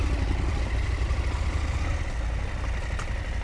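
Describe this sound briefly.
KTM Adventure R motorcycle engine idling steadily.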